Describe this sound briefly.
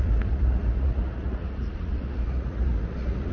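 Road traffic on a bridge: a steady low rumble of passing vehicles.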